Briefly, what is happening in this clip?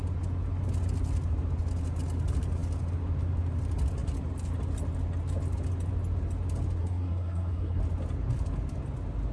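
A vehicle being driven: steady low engine and road rumble, with faint scattered rattles.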